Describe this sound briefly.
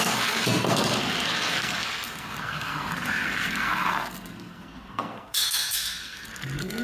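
Die-cast toy cars let go from a starting gate and rolling down a long plastic track.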